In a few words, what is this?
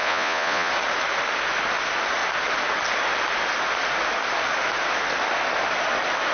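crowd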